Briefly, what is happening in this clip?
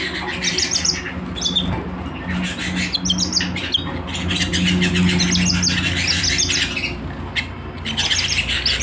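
A flock of domestic canaries chirping and twittering together.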